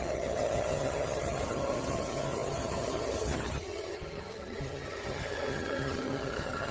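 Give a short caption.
Hikoki CC14STD 355 mm cut-off machine's abrasive disc grinding through steel rod, a steady harsh grinding hiss.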